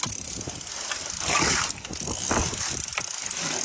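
A trolling reel being cranked and gear handled in a boat while a fish is brought in: irregular clicks and knocks with rustling, and a louder rush about one and a half seconds in.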